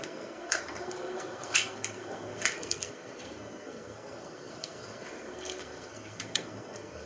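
Raw egg being split open by hand over a plastic bowl of flour: a few scattered sharp clicks from the shell and soft squishy sounds as the white and yolk drop in, the loudest click about two seconds in, over a faint low hum.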